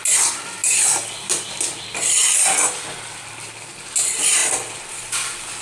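Flat spatula stirring a thick tarka in a metal kadai, scraping and knocking against the pan about eight times, with one longer scrape about two and a half seconds in.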